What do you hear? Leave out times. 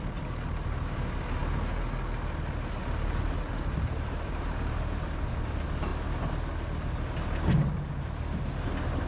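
Farm tractor engine running steadily at low speed, pulling another tractor off a trailer.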